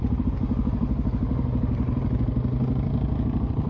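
Suzuki DR-Z400SM's single-cylinder four-stroke engine running steadily at low revs while the bike rolls slowly along a dirt road.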